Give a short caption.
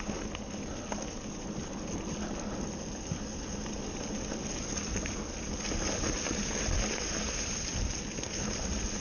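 Canyon mountain bike riding over a leaf-covered dirt trail: tyres rolling on leaves and soil.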